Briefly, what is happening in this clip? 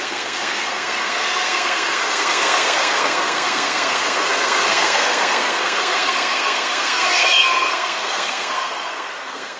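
Double-stack intermodal freight cars rolling past on steel rails: a steady loud rumble of wheels on track, with short high squeals now and then.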